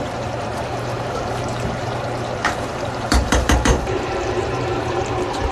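Chicken leg curry simmering in a pan with a steady bubbling hiss while a spatula stirs the gravy; about three seconds in, the spatula knocks sharply against the pan four times in quick succession, after a single knock just before.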